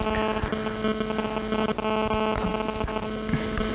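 Steady electrical mains hum with a stack of even tones, with a few faint scattered clicks from the laptop keyboard.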